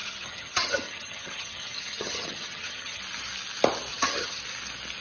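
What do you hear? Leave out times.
Steel spatula stirring and scraping potato pieces and onion-tomato masala around a metal kadai while they fry with a steady sizzle. The spatula scrapes or knocks sharply against the pan several times.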